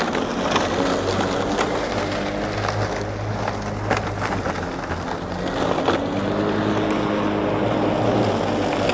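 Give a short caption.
RYOBI 40V HP Whisper Series 21-inch battery mower (RY401021) cutting through thick, thigh-high weeds and grass: its brushless blade motor hums while stems crackle and tick against the deck.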